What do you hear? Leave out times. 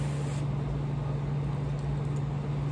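A steady low hum throughout.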